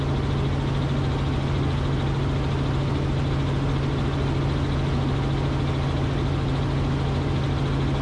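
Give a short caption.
Robinson R44 helicopter in steady cruise flight, heard inside the cabin: a constant drone of engine and rotor with a strong low hum over an even rushing noise, unchanging throughout.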